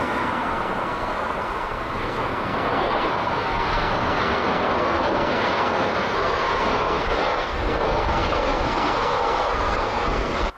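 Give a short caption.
Jet engines of a Ryanair Boeing 737 on final approach, a steady rushing noise that grows somewhat louder as the airliner comes nearer.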